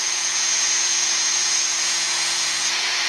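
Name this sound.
belt sharpener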